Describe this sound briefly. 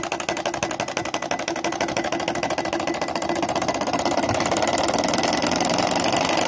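Twin-flywheel model Stirling hot air engine running at speed.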